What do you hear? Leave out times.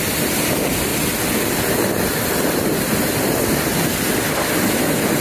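Yamaha jet boat running under way: a steady engine and jet-drive hum under rushing water, with wind buffeting the microphone.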